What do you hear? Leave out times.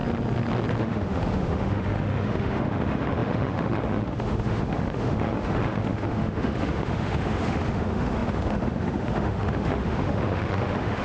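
Multirotor drone's motors and propellers buzzing steadily in flight, heard from the onboard camera, with a constant low hum and wind buffeting the microphone.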